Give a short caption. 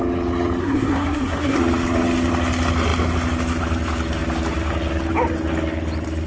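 A motor engine running at a steady, unchanging pitch.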